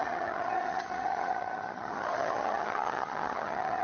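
Ice rink ambience during a hockey game: a steady, slightly wavering drone over a continuous rushing noise from the rink and the play on the ice.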